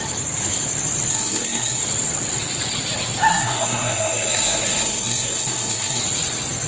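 Steady high-pitched insect chorus, with a faint rooster crow about three seconds in: short notes, then one longer held note.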